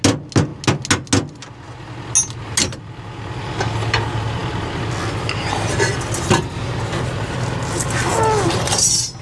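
Metal clinking and clanking as the old turbocharger is worked free of the John Deere 4.5 L diesel's exhaust manifold and lifted out. It opens with a quick run of about six sharp clicks, then a couple of ringing clinks and scattered knocks.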